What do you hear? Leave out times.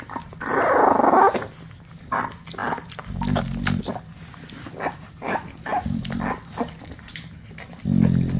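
Nano American bully mother and her puppies while nursing.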